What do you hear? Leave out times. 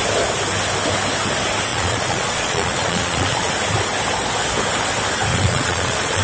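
Fast open stream running steadily, a continuous rushing of water.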